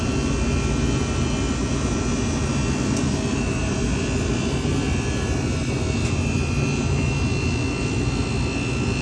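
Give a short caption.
Steady hum and whir of a store's refrigerated drink coolers, with a faint high whine running through it.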